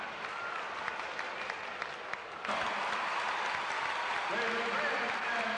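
Gymnasium crowd applauding and cheering a dunk, with voices shouting through the clapping; it gets suddenly louder about halfway through.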